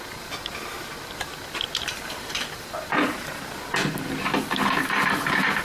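Light clicks and small rattles of a plastic vacuum wall mount being shifted by hand and its screws adjusted with a screwdriver to bring it level. A few scattered clicks at first, then a quick run of them over the last couple of seconds.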